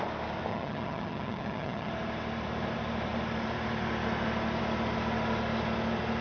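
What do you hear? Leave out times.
Skid steer loader's engine running steadily as it carries a log.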